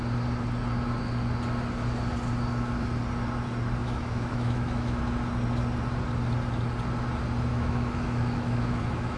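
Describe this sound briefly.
Steady background noise with a constant low hum, unchanging throughout, like a distant traffic or urban ambience bed.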